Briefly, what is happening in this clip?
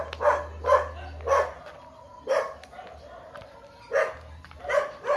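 A dog barking in quick runs of several barks, with short pauses between the runs.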